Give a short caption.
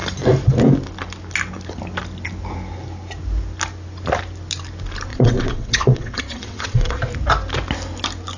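Close-miked chewing of a salad with pineapple and mushrooms: many small wet mouth clicks, with a few louder smacks or bites scattered through. A faint steady low hum runs underneath.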